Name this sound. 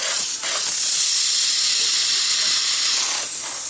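waterjet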